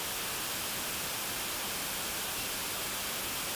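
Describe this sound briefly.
Constant loud static hiss, even and unchanging, with no rhythm or separate sounds in it.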